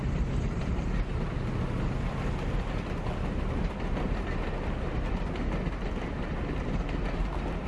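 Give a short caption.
OO gauge model train running along the layout track, its coaches rolling past with a steady running noise.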